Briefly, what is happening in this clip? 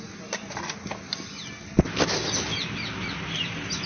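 Irregular light metallic clicks and clinks of small bolts being handled and fitted by hand into a motorcycle engine's side cover.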